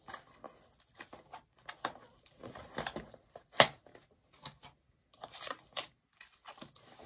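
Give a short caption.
Cardboard bobblehead box being handled and opened by hand: scattered scraping, rustling and tearing of cardboard.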